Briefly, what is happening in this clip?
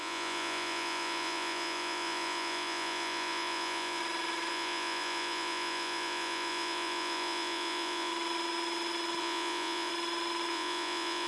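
Power unit of a Fameca SPCCS140WI cable spiking and cutting tool, a motor-driven hydraulic pump, running with a steady, even whine.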